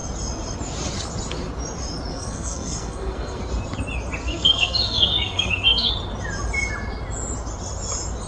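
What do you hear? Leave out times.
Wild birds chirping and calling.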